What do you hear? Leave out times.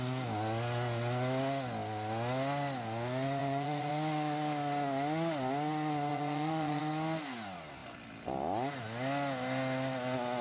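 Large two-stroke chainsaw with a 28-inch bar cutting through a dead tamarack trunk at full throttle, its pitch wavering as the chain loads and frees in the wood.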